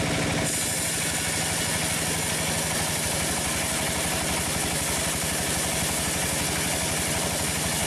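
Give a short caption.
Log band sawmill running steadily: a constant machine hum with held tones and a high whine.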